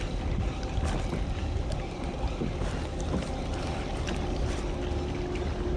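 Wind on the microphone and small waves slapping the hull of a fishing kayak, over the faint whir and ticking of a spinning reel being cranked to retrieve a spinner.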